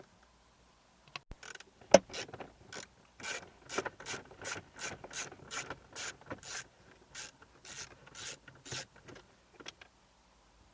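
Screwdriver backing Torx screws out of a Vauxhall Corsa's plastic glovebox: a sharp click about one and a half seconds in, then a run of short rasping clicks, about two a second, that stops near the end.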